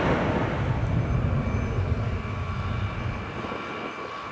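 Departing airliner's jet engines passing and fading away, the rush of engine noise dying down steadily as the plane moves off.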